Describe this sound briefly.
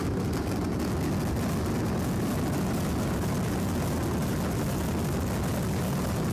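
Mascletà firecrackers detonating in a dense, unbroken barrage of bangs, with a few short falling whistles over the top.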